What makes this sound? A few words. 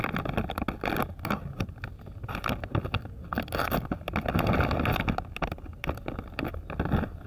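candy wrapper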